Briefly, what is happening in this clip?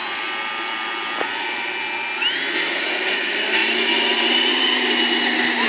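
Electric ducted fan (a high-blade-count EDF unit) of an RC foam F-16 model jet, sounding like a turbine.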